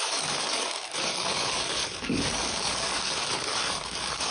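Thin tissue paper rustling and crinkling as it is folded over the contents of a gift box, picking up about a second in and again a little after two seconds.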